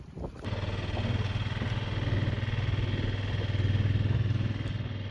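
Wind and water noise for a moment, then, from just under a second in, a small outboard motor on an inflatable dinghy running steadily under way, a low even drone.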